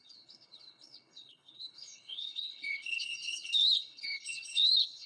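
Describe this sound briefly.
Oriental magpie-robin singing.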